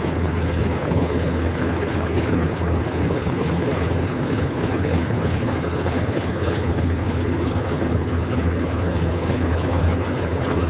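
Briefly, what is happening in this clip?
Double-stack intermodal container cars rolling past at steady speed: a loud, continuous rumble of steel wheels on the rails.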